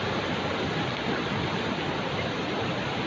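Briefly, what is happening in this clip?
Floodwater of the Thamirabarani River rushing over rapids.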